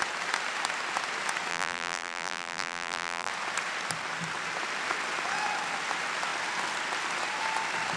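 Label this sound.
audience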